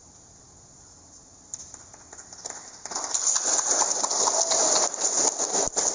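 A group of people clapping: a few scattered claps that swell within a second or so into loud, steady applause.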